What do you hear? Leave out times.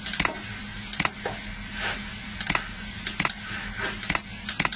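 Computer mouse clicking: sharp single clicks and quick pairs at irregular intervals, over a steady faint hiss and low hum.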